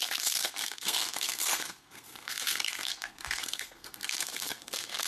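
Foil wrapper of a Pokémon trading-card booster pack crinkling and tearing as it is pulled open by hand. It is a run of irregular crackles with a short lull about one and a half seconds in; the pack is stubborn to open.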